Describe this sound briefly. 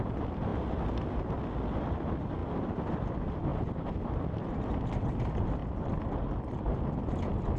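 Steady, loud rumble of tyres on a rough gravel road mixed with wind noise, from a Peugeot 301 car driving along.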